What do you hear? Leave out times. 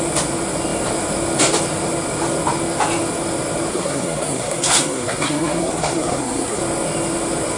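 Scattered knocks and clicks of someone rummaging for spare batteries, over a steady hiss with a low hum.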